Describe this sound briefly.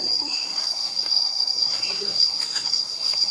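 Night-time insect chorus: a steady high-pitched drone.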